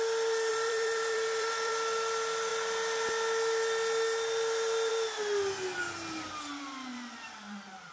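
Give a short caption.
Milling spindle of a DIY CNC lathe running at a steady high whine with hiss.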